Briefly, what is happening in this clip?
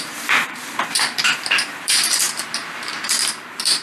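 Clay poker chips clicking together in irregular clusters as players handle and stack them.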